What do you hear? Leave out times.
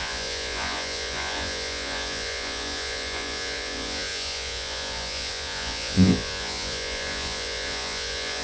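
Electric dog clippers with a #3¾ blade running steadily through a poodle mix's thick coat: a constant motor buzz with a high hiss.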